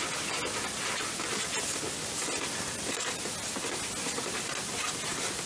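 Hands pressing and pinching Play-Doh on a metal baking tray: faint, irregular light taps and rubs of fingers on the dough and tray.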